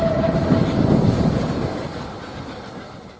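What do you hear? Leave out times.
Steam locomotive whistle.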